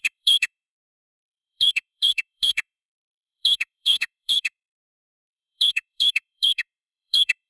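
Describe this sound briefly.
Male ashy tailorbird singing.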